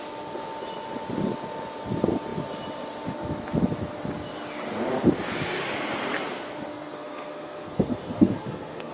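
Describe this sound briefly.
Wind gusting on the microphone, with scattered knocks from handling the camera and a faint steady hum underneath; the aircraft engine is not running.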